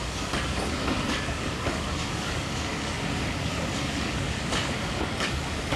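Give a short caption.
Coaches of a steam-hauled passenger train rolling past close by: a steady rumble with the wheels clacking over rail joints at irregular intervals, some clacks in close pairs.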